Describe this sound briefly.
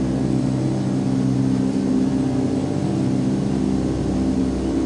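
A steady low droning hum made of several held low tones, unchanging and without breaks.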